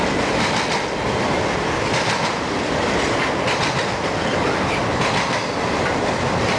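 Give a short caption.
Cars of a piggyback freight train, truck trailers on flatcars, rolling past close by: a steady loud rumble of steel wheels on rail with repeated clacks as the wheels cross rail joints.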